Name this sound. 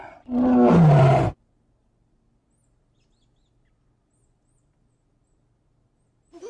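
tiger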